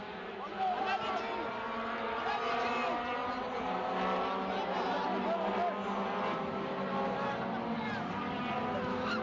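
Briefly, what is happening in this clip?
A motor engine running steadily, its pitch drifting slowly up and down.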